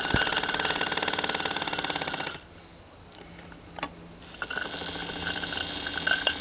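Small steam engine of a toy live-steam crane running fast with a rapid, even beat as it drives the winch gearing, lifting a cast-iron brake drum. It cuts off suddenly under two and a half seconds in, then starts running again, more quietly, about two seconds later, with a few sharp clicks.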